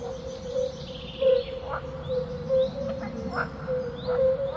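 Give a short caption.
Wildlife ambience.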